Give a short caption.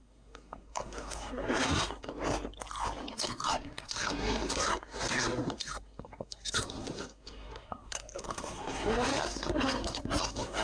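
Freezer frost being bitten and chewed close to the mouth.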